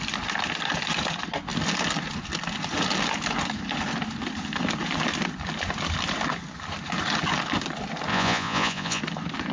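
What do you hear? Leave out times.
Rustling and crinkling of plastic bags and packaging as someone rummages through a bag, with scattered clicks and a few sharper knocks of items being moved.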